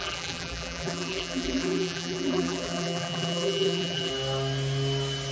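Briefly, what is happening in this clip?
Bosch random orbital sander starting up and running on a sheet of 18 mm marine plywood.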